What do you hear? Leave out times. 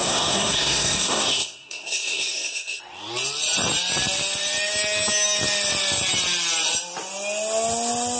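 A homemade saw made from a hair-dryer motor with a small cutting disc cuts through a PVC pipe.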